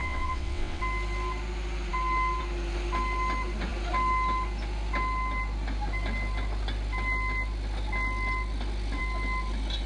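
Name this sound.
excavator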